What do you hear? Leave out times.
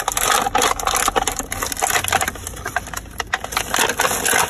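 Cardboard and clear plastic packaging of a figure box crunching and crackling under sneakers as it is stamped on and ground underfoot. The crunches come irregularly, with a few brief pauses.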